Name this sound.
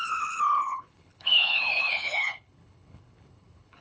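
dog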